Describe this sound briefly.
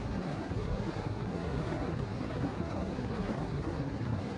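Steady, loud wind rush over the microphone at highway speed, with road and engine noise from the ride mixed in underneath.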